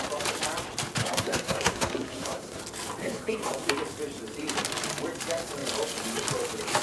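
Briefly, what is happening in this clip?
Battered chicken frying in the hot oil of a Farberware electric deep fryer: a steady crackling sizzle, with the rustle of a plastic bag as more pieces are coated.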